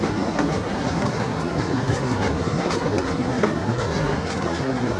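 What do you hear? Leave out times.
A rake of loaded open timber wagons rolling slowly on a shunting move, wheels clattering over the rail joints, getting steadily louder as the wagons draw closer.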